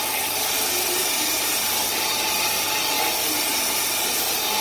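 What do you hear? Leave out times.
Automatic band saw log-cutting machine running and slicing a toilet paper log into maxi rolls: a steady mechanical sawing noise over a low hum.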